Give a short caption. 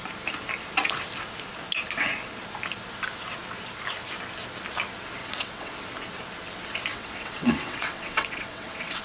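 Close-miked mouth sounds of a man chewing and biting into pepperoni pizza: soft wet clicks and smacks, with a few sharper, louder bites.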